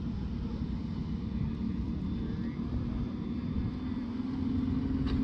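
Kid karts' small Comer two-stroke engines buzzing steadily as they lap the dirt track, one growing louder as it approaches near the end.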